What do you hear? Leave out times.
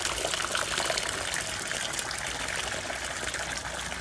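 Spent liquid left in a moonshine still (backset for a sour mash) gushing steadily from an open ball valve in a thick stream into a plastic bucket, splashing onto a foamy surface.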